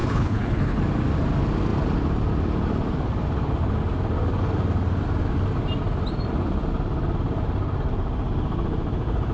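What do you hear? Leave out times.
Riding a Royal Enfield Bullet motorcycle through heavy city traffic: the single-cylinder engine runs under way amid steady wind and road noise, with a few short horn toots from the surrounding vehicles.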